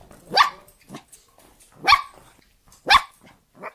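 A dog barking three times: short, sharp barks spaced a second or more apart.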